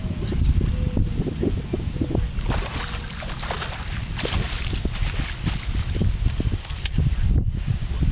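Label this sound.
fish splashing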